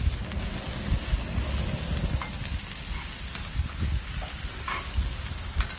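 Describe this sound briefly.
Sliced onions and red and green peppers sizzling steadily in vegetable oil on the hot steel plate of a Blackstone 36-inch griddle. A few sharp clicks and scrapes come as a metal spatula works the food on the plate.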